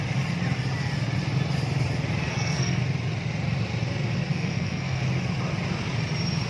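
A line of motor scooters and small motorcycles riding slowly past one after another, their engines blending into a steady low drone.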